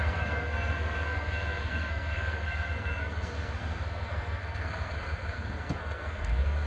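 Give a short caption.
A BNSF freight train of loaded covered hopper grain cars rolls past with steady wheel-on-rail rolling noise and thin high ringing tones.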